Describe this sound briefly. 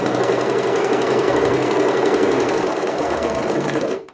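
Household sewing machine stitching a zigzag along a raw seam edge to keep it from fraying.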